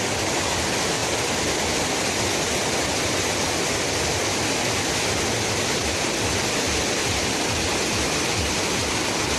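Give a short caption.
Shallow rocky river rushing over boulders in white-water rapids: a steady, unbroken rush of water.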